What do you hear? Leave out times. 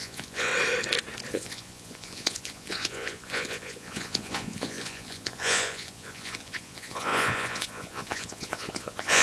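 A cat chewing and biting on a string right at the microphone: a run of small clicking chews, with a few louder noisy bursts.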